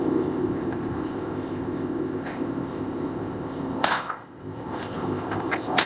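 Homemade airsoft gun firing once, a sharp snap about four seconds in, then a shorter click about two seconds later, over a steady mechanical hum.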